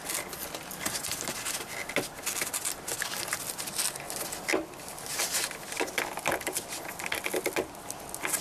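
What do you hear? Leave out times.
Plastic clicks and knocks as an Infiniti G35 sun visor's mounting bracket and its retaining clip are worked loose from the headliner. The clicks are irregular.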